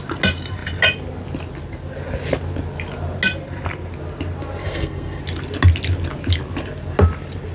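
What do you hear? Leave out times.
Close-up eating sounds of sea snails being eaten by hand: sucking the meat from the shells and chewing, with scattered sharp clicks as shells knock against the glass bowl. A steady low hum runs underneath.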